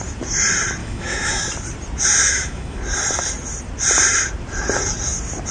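Castle tower bell ringing faintly, a steady run of strokes a little less than a second apart.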